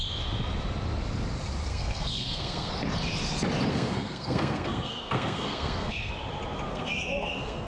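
Electric go-kart driving fast on an indoor concrete track, heard as a continuous rumble and rush of noise, with short high-pitched tyre squeals several times as it corners.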